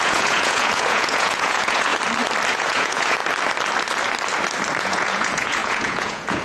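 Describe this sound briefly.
Audience applauding.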